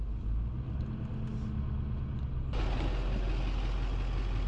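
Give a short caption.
Pickup truck driving on a gravel road, towing an empty flatbed trailer: a steady engine drone under loud tyre and road noise.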